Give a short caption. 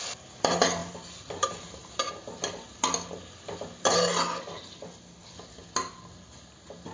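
Chicken pieces and onions frying in butter in a pressure cooker pot, sizzling steadily while a metal spoon scrapes and knocks against the pot as they are stirred.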